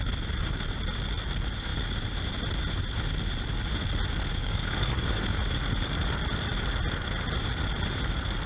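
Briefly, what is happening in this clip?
Motorcycle riding at road speed: wind buffeting the camera's microphone over the bike's steady engine and road noise.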